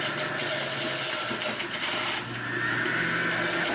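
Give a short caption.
Breville multi-speed centrifugal juicer running on speed 3, the citrus setting, its motor humming steadily while grapefruit is pushed down the chute and shredded.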